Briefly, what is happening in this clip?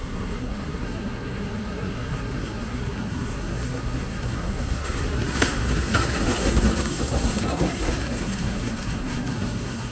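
City street traffic: a steady engine hum and rumble.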